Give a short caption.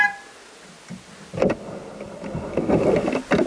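Radon ZR Race 6.0 mountain bike ridden through snow, its tyres crunching over the snow and the frame and drivetrain rattling and clicking, with wind on the bike-mounted camera.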